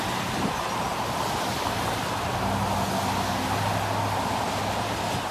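Steady road traffic rushing past, mixed with wind on the microphone; a low hum swells in the middle and fades again.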